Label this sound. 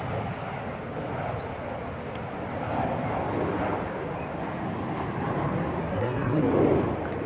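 ambient noise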